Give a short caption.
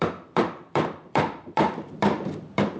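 Irregular wooden knocks and clatter as a loose chair leg joint is worked apart and the wooden chair parts are handled on a wooden workbench.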